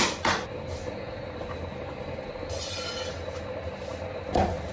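Hands slapping roti dough back and forth between the palms, a few quick slaps at the start, then one louder slap near the end as the flattened roti is laid onto the iron tawa. A steady low hum runs underneath.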